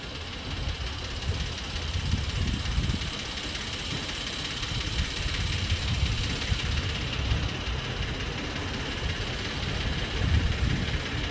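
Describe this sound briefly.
Narrow-gauge DIEMA DS30 diesel locomotive approaching out of sight.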